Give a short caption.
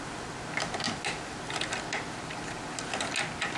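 Light, irregular plastic clicks and taps of LEGO pieces as fingers fit a minifigure into the cockpit chair inside the LEGO 9515 Malevolence: a dozen or so scattered faint clicks.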